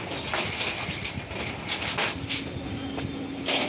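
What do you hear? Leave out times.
Steel reinforcing bars clanking and rattling against each other and the steel table of a rebar bending machine as they are handled.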